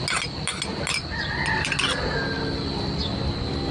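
A run of sharp clinks as a small sauce bowl is knocked and scraped against a frying pan, mostly in the first two seconds, over prawns sizzling in oil.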